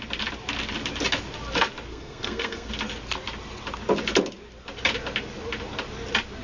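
Irregular quick scratchy strokes and clicks of a grooming comb and fingers working through a wire fox terrier's harsh coat while the head is hand-stripped.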